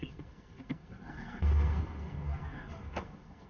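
Light clicks and knocks of small wooden slingshot parts being handled and fitted together, with a dull low thump about one and a half seconds in.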